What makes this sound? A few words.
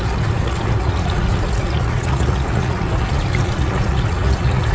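pouring water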